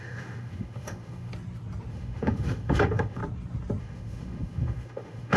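Metal parts of a catamaran's steering linkage clinking and knocking as they are handled and fitted onto the car on its track, with the loudest knocks about two and a half seconds in and near the end. A low steady hum runs underneath.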